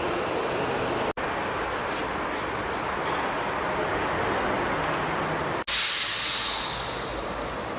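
Steady workshop hiss broken by two brief cut-outs, about a second and a half and six seconds in; right after the second, a louder burst of hissing compressed air that fades over about a second.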